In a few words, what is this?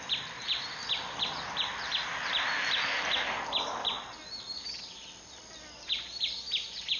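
bird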